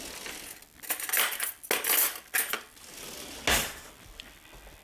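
Metal cutlery and dishes clinking and clattering while a fork is fetched: a run of sharp clinks between about one and two and a half seconds in, then one louder clunk near four seconds.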